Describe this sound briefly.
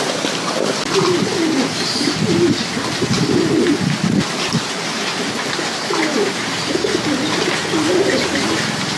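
Racing pigeons cooing throughout from the wire loft.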